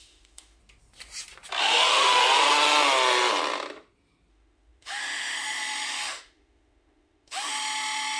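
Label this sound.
RC bus motor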